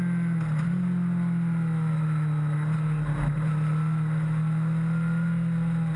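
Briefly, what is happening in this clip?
Onboard sound of a Skip Barber single-seater formula race car's engine under hard acceleration at a race start.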